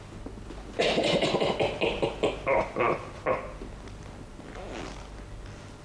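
Turkey gobbling: a rapid run of about a dozen short calls starting about half a second in, slowing and dropping in pitch toward the end.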